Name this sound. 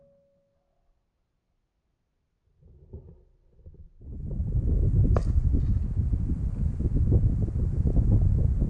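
shotgun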